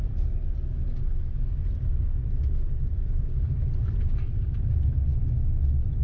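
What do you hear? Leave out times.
Steady low rumble of a car driving on an unpaved road, heard from inside the cabin: engine and tyre noise, with a few faint ticks.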